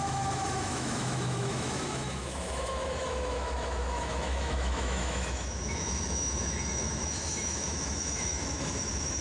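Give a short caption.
Trains passing, heard across several recordings strung together: locomotive engines running, wheels on rail and horn blasts.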